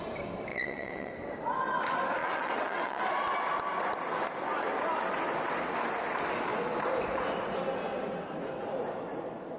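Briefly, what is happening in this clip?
Indoor badminton rally: sharp, separate racket strikes on the shuttlecock echoing in a large hall, over a constant murmur of spectators.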